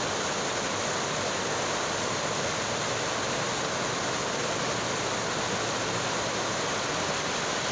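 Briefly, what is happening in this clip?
Muddy floodwater rushing steadily across a flooded stream crossing.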